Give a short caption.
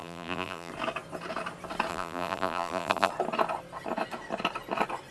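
Scissors cutting through cotton fabric.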